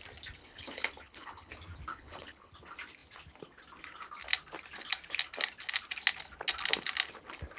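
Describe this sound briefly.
A tortoiseshell cat's small wet mouth clicks and smacks as she sniffs and licks at pieces of dry cat food held out by hand without eating them.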